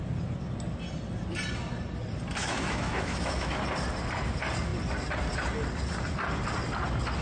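Team of draft horses straining against a weighted pulling sled on a dirt arena floor. From about two seconds in there are many irregular hoof stamps and knocks over a low steady hum, and a steady high tone comes in near the end.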